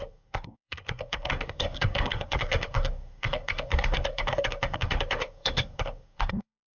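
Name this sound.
computer keyboard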